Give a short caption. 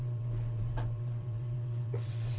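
A screwdriver clicking and scraping against screws and the sheet-steel frame of a desktop computer case.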